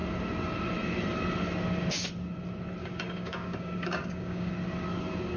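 Automated side-loader garbage truck idling with a steady drone, a short sharp hiss of released air about two seconds in, then a few light knocks.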